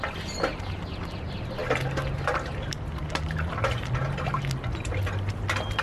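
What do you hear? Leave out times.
Water poured into a pot of boiling water over an open wood fire.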